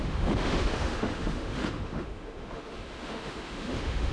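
Wind buffeting the microphone while the spinnaker's cloth flaps and rustles as it fills, with a couple of sharper snaps about half a second and just under two seconds in, over the rush of the sea around the sailboat.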